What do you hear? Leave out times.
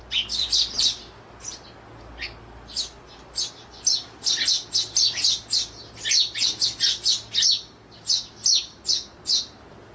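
Eurasian tree sparrows, young birds among them, chirping in quick runs of short, high calls.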